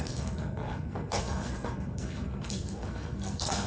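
Plastic takeaway bags rustling in a few short bursts as food containers are unpacked, over a steady low hum.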